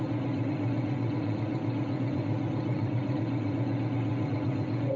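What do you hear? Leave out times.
Ford Mustang Cobra's V8 engine idling with a steady, even low hum.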